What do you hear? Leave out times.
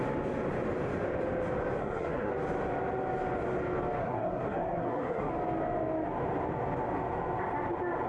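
Sendai Subway 1000 series train running in the tunnel, heard from inside the car: the steady rumble of wheels on rail, with the whine of its Mitsubishi IGBT-VVVF traction equipment falling slowly in pitch as the train slows.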